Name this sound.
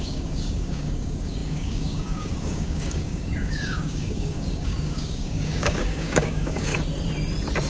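bird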